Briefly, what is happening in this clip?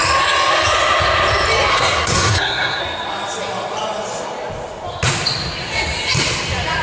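Volleyball rally in an echoing sports hall: sharp slaps of the ball struck by hands and forearms.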